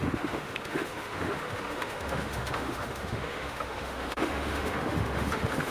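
Safari game-drive vehicle's engine running steadily as it drives over rough bush track, with knocks and rattles from the bouncing vehicle.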